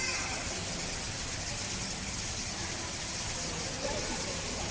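Steady outdoor hiss with faint human voices at the start and again near the end.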